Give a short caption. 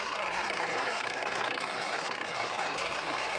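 Suzuki Burgman 650 scooter's parallel-twin engine running under way.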